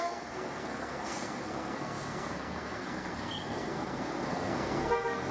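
Tour coach diesel engines running as a Hino coach pulls out slowly, with a steady low rumble. A short pitched beep comes just after the start and another near the end, and a brief hiss comes about a second in.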